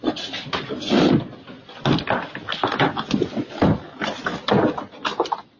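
A run of small knocks, clicks and rustles from altar vessels and cloth being handled and vestments moving, as the chalice is purified and put away after communion; it stops shortly before the end.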